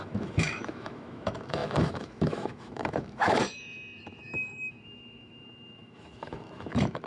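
Cardboard card box and its plastic wrap being handled: scattered taps and rustles, with one louder thump about three seconds in. Just after the thump, a faint steady high beeping tone holds for about two and a half seconds.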